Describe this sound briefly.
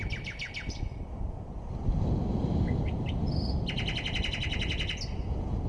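Wind rushing over the microphone of a camera on a flying paraglider pilot. Over it come several bursts of high chirps and fast trills.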